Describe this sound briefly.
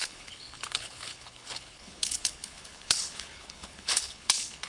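Irregular sharp snaps and crunches of dry leaves, twigs and gravel being scraped and stepped on, loudest a few times in the first two-thirds.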